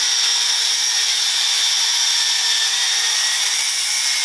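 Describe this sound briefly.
Electric angle grinder with a thin cut-off disc cutting through leaf-spring steel: a loud, steady, high-pitched grinding whine.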